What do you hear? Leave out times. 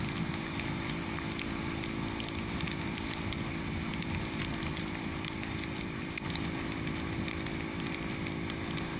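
Supermoto engine cruising steadily at highway speed in heavy rain, mixed with wind rush and road-spray hiss and scattered light ticks.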